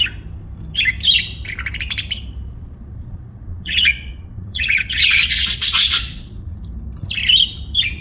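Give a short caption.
Several pet budgerigars chirping and warbling in quick runs of short calls with brief pauses between them.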